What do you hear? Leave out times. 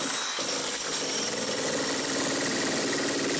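Electric demolition hammer with a chisel bit breaking up a concrete floor, hammering steadily.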